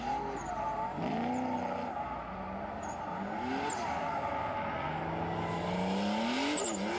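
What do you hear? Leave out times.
BMW M3 drifting.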